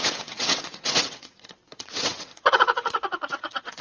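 Plastic vegetable bags crinkling and rustling as sliced onions and carrots are shaken out of them into a pot of water, with a faster, even crackling in the last second or so.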